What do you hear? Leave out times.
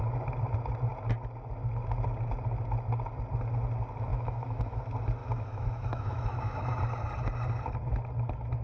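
Wind and ride noise on a handlebar-mounted GoPro Hero 4 as the bicycle rolls along a concrete path: a steady low rumble with small knocks from bumps in the path.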